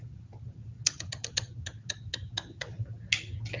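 Fingernails tapping on a smartphone's touchscreen: a quick, irregular run of faint clicks, several a second, from about a second in until a little past three seconds.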